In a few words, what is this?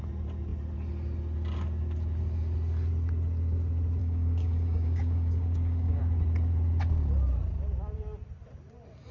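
armoured car engine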